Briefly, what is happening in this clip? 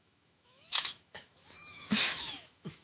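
Kitten meowing.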